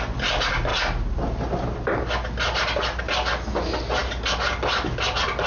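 Metal palette knife scraping and rubbing thick oil paint in a run of short, uneven strokes, several a second.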